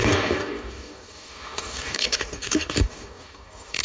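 Handling noise from the recording phone being positioned on its mount: knocks and rubbing right against the microphone, with sharp bumps at the start and again twice around two to three seconds in.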